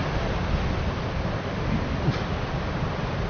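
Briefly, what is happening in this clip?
Sea waves washing and breaking against a shore of black volcanic rock, with wind buffeting the microphone.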